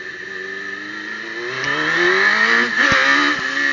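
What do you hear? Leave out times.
Motorcycle engine coming up close: a steady engine hum.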